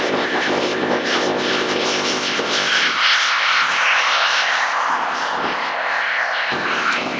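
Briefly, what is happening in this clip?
Wren 160 Pro model gas turbine powering a radio-controlled jet in flight, a continuous whine that rises and falls as the jet passes.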